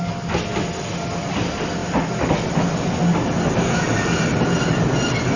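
Keifuku Randen tram running in close alongside the platform, growing louder. A low running hum carries a few wheel clacks over rail joints early on, and a light wheel squeal comes in over the last couple of seconds.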